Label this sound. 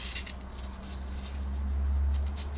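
paper rustling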